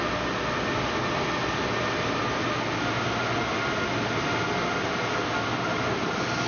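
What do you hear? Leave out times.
EP20 'Olymp' electric locomotive humming at a standstill.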